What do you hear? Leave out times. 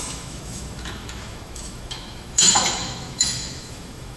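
Sharp metal clicks and clanks from the blade seat of a Beiping 480Z circular saw blade grinder as it is slid to its scale mark and locked with its handle. There are about nine knocks.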